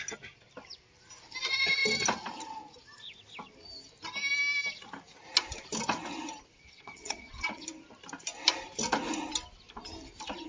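A goat bleating twice, each call about half a second long, over scattered sharp clicks and knocks.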